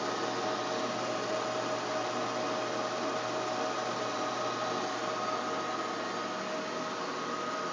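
TOS Trenčín SN40 lathe running, a steady mechanical whir from its motor and headstock gearing with a couple of steady whining tones over it.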